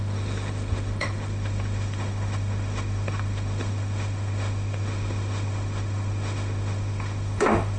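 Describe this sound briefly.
A metal fork tapping and scraping against a glass baking dish as it digs into baked butternut squash.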